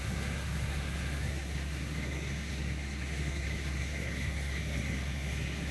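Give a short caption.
John Deere 5045D tractor's three-cylinder diesel engine running steadily with a deep, even hum.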